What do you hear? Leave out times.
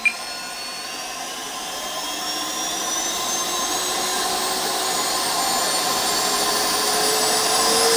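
A 50 mm electric ducted fan in an RC jet, spooling up slowly on a bench test as the throttle is eased toward about 63%. Its whine climbs steadily in pitch and grows louder throughout.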